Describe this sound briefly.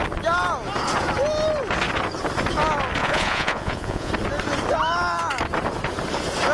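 Riders screaming and whooping over the loud rush of wind on the microphone and the rumble of a steel-on-wood hybrid roller coaster train running the track.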